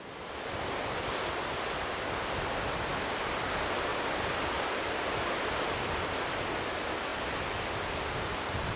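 Steady wash of sea surf breaking on a rocky shore, mixed with wind, fading in about half a second in and holding even after that.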